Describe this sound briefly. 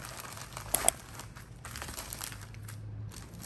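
Plastic mailer bags and packaging crinkling and rustling as they are slit open and plastic-wrapped packets are pulled out.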